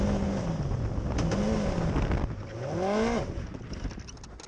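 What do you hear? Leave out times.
Single-seater race car's engine running under the onboard microphone, revving up and falling back several times as it is driven off.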